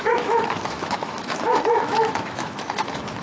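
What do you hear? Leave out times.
Horses' hooves clopping and crunching on a gravel road as ridden horses walk past, an irregular run of sharp clicks.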